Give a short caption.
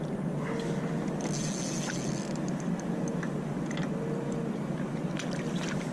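Steady water and wind noise around a float tube.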